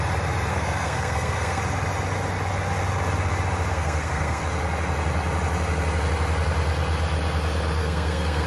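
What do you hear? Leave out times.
Diesel engines of two Belarus tractors running steadily and hard under load, one tractor towing the other and its loaded trailer through mud, with a strong low hum throughout.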